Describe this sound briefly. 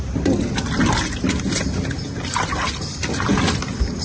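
Milk squirting in irregular spurts from a buffalo's teats as she is hand-milked, splattering onto the brick paving.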